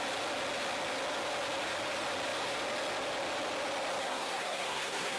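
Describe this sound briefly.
E-2C Hawkeye's turboprop engines running with a steady propeller drone.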